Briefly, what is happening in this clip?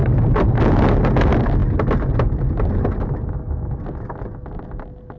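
Air rushing past an LS4 glider's cockpit on final approach.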